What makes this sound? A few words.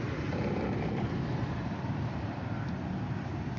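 ambient noise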